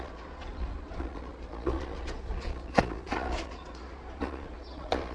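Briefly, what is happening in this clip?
Tennis ball bouncing and being struck by rackets on a clay court: a string of sharp, separate hits and bounces through the rally, with footsteps in the gaps.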